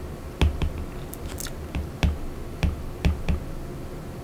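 Stylus tip tapping and ticking on a tablet's glass screen while handwriting: a string of about ten faint, irregular clicks.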